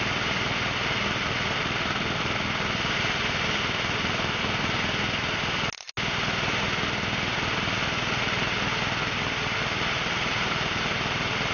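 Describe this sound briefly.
Loud, steady cabin noise of a HeliJet passenger helicopter in flight: engine and rotor noise heard from inside the cabin, a dense rushing sound with a faint steady whine on top.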